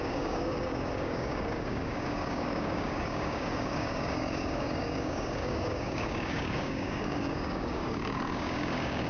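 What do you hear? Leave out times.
Off-road motorcycle engine running under way on a dirt track, its note rising and falling a little with the throttle, over a steady rush of wind and road noise.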